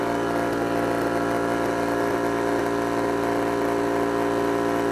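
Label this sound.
air compressor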